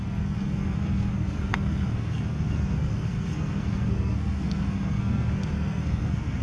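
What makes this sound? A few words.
rumble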